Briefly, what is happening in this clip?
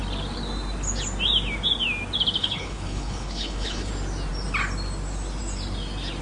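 Small birds chirping intermittently in the background over a steady low hum, with a few soft clicks and taps from handling a cardboard box and a glass perfume bottle.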